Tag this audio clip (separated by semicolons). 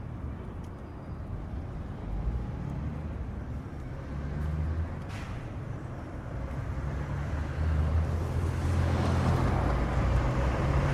Street; City; Country; Traffic; Highway